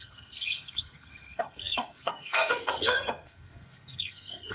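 Chicken clucking: a quick run of loud, squawking clucks about two and a half seconds in, with short high chirps before and after it.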